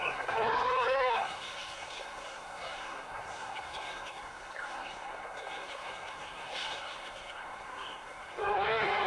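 African elephant trumpeting twice: a short call about half a second in, then a longer one near the end, over a steady hiss.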